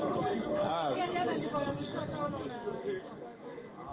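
Indistinct chatter of several people talking, one voice rising louder about a second in.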